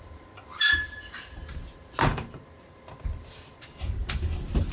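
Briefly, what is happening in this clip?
Silkscreen printing tools and equipment being handled: irregular knocks, clicks and short scrapes, about a dozen in all.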